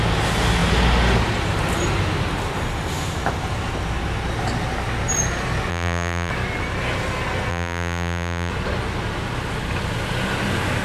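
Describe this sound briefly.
A heavy truck's engine running at low revs as it manoeuvres.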